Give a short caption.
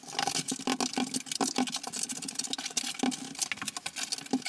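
Sped-up time-lapse audio of tile and niche work.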